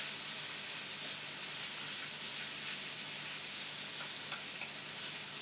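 Crumbled tofu sizzling in hot oil in a frying pan, a steady hiss, with a few faint clicks of the utensil as it is stirred.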